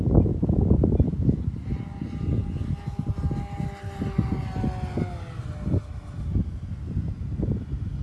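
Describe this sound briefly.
Electric motor and propeller of a 5S electric Phoenix Spitfire RC model whining as it flies by, the pitch falling on each of two passes, under heavy wind buffeting on the microphone.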